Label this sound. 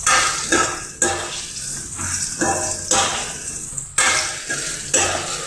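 stirring frying food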